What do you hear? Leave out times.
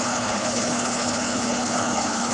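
Komatsu hydraulic crawler excavator's diesel engine running steadily as it digs.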